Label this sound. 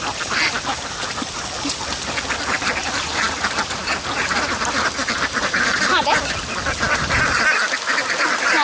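duck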